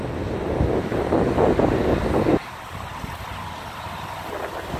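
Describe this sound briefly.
Outdoor street noise: a low rumble of traffic mixed with wind on the microphone.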